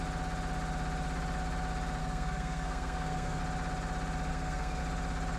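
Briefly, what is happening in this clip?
Steady electric motor hum of woodworking shop machinery running.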